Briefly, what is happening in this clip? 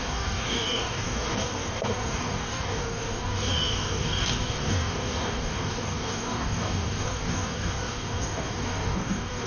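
Honeybees humming steadily around an open Langstroth hive, over a steady high-pitched insect drone. A metal hive tool scrapes and clicks against the wooden frames.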